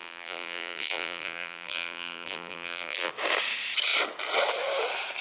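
Scattered handling sounds: five or so sharp clicks and knocks spaced about a second apart, with light scraping and rustling between them.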